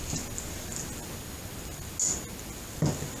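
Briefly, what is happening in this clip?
Kitchen knife slicing through tender cooked turkey breast and tapping down onto a plastic cutting board: a few faint clicks.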